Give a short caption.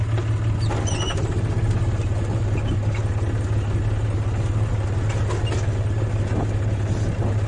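Tractor diesel engine running at a steady, even speed, heard from the driver's seat as the tractor moves off, with a few faint clicks.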